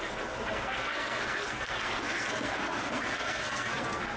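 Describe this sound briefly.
Toilet flushing, a steady rush of water.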